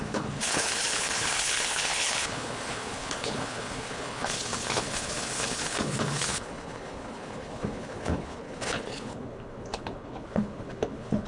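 Thin root strips sizzling in a sweet glaze in a hot pan as they are stirred with a metal spatula, in the final coating stage. The sizzle rises loudly twice, with the spatula clicking and scraping against the pan, then settles to a low hiss with scattered light clicks.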